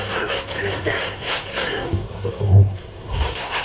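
Boar-bristle shaving brush scrubbing lather on a face, faint quick rubbing strokes as a shaving-stick lather is worked up. One short low sound about three-quarters of the way through.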